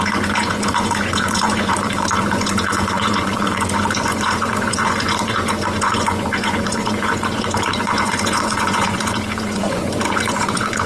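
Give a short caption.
Keurig K-Slim single-serve coffee maker brewing.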